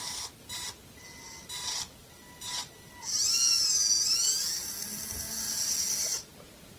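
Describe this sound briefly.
Electric motors of a Huina 580 RC excavator whining as its arm and clamp are worked.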